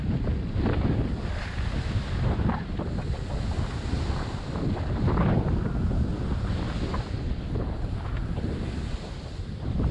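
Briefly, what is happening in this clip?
Wind buffeting a GoPro camera's microphone at speed down a groomed ski slope, loud and continuous.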